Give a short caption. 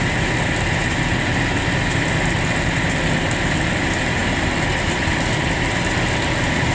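Fire apparatus diesel engines idling, a steady low hum.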